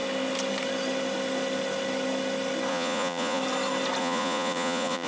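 Flatbed scanner of a Brother DCP-T710W inkjet all-in-one running a scan: a steady motor hum, with a light click about half a second in.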